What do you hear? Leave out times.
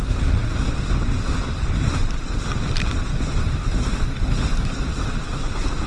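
Steady wind buffeting the microphone of an action camera worn by a kneeboarder, over the rush and splash of water beneath a board being towed at speed through a boat's wake.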